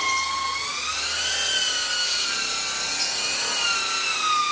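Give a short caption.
Electric rotary polisher running with a foam pad on a freshly painted car bumper: a steady motor whine whose pitch keeps wavering up and down.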